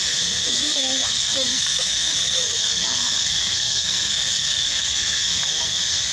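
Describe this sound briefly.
Steady, continuous insect chorus, a high even drone that does not let up, with faint voices in the background.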